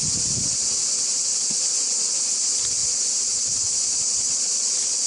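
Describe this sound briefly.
Steady high-pitched insect drone, with honeybees buzzing around an open hive full of comb frames.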